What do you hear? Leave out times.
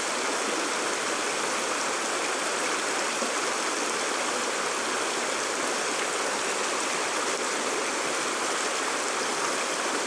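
Shallow stream flowing and babbling over rocks: a steady, even rush of moving water.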